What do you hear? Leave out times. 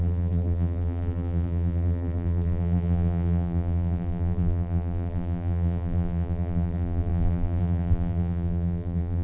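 Steady drone of a car's engine and tyres rolling on a snow-covered road, heard from inside the cabin while driving.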